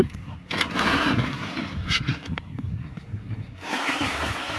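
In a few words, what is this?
fish splashing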